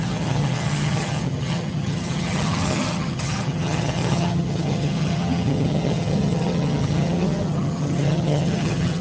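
Several demolition-derby cars' engines running loudly and revving up and down, with a few sharp knocks mixed in.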